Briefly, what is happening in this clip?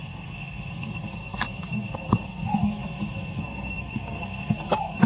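A steady, high, whining insect drone in the trees, with scattered sharp clicks and snaps and a few short, faint squeaks.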